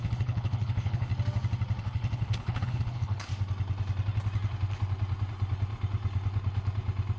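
Yamaha Sniper 150's single-cylinder four-stroke engine idling steadily after a top-end overhaul with new piston, pin and rings, its exhaust beating in quick, even pulses. It settles a little quieter about two and a half seconds in.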